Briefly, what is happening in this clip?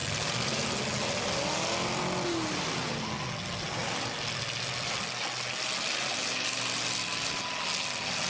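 Engines of several demolition derby cars running and revving up and down as they manoeuvre, over a steady noise of the crowd in the stands.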